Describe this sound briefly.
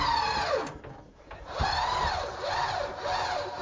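Electric motor of a powered stair-climbing hand truck running under the load of a boiler.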